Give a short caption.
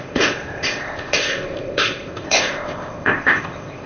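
Metal spatula clanking and scraping against a large metal wok while stir-frying duck pieces.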